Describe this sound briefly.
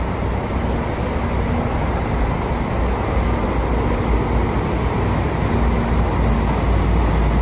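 City bus engines and road traffic: a heavy engine runs with a steady low drone that grows louder and brighter.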